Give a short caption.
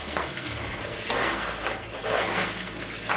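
Sandy water gushing out of the open drain-plug hole at the bottom of a galvanized well pressure tank and splashing onto a concrete slab, surging unevenly as a PVC pipe stirs the sediment inside. The well pump is running and flushing the sand out through the hole.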